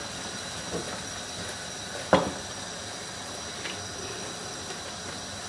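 Papri dough rounds deep-frying in hot oil: a steady sizzle, with a single light knock about two seconds in.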